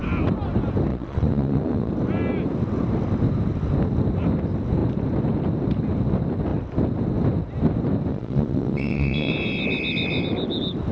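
Wind rumbling on the camcorder microphone with faint distant shouts, then, about nine seconds in, officials' whistles sound for about a second and a half, one steady and one warbling, blowing the play dead after the tackle.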